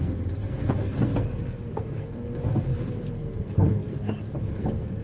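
Car driving slowly over a rough unpaved street, heard from inside the cabin: a steady low engine and road rumble with a faint steady whine, and irregular small rattles and knocks from the car jolting over the bumps.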